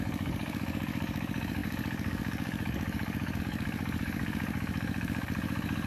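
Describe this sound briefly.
Two-wheel hand tractor's single-cylinder diesel engine running steadily under load as its cage wheels churn through flooded paddy mud.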